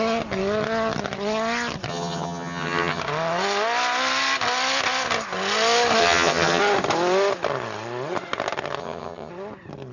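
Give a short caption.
Nissan 200SX S13 drift car with a turbocharged stroker CA20DET four-cylinder, revved hard and let off again and again as it drifts, with the tyres squealing.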